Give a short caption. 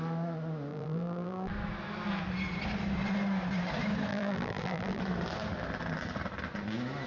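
A Skoda Fabia Rally2 rally car's engine passes close through a hairpin, its pitch swinging down and up several times with lifts and gear changes.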